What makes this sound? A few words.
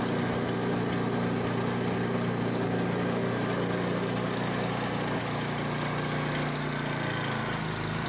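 snowblower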